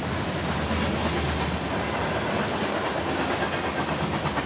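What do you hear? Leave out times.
Mainline freight train of refrigerated boxcars and tank cars rolling past at speed: a steady loud rumble of steel wheels on rail, with a quick, continuous clacking as the wheels cross the rail joints.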